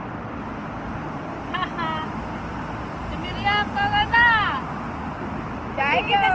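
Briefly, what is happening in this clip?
Steady hum of city traffic, with people's voices breaking in over it in short bursts a few times.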